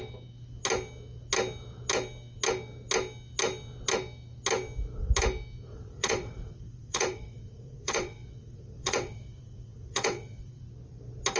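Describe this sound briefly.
Relay on the KITT scanner controller clicking again and again as the powered scanner circuit cycles. Its rate is being changed with the speed potentiometer.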